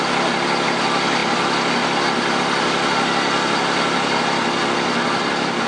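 Bucket truck engine idling steadily, an even hum that holds constant throughout.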